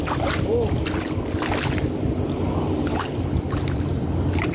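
Water splashing and sloshing around a hooked tilapia struggling at the surface, several short sharp splashes over a steady low rumble.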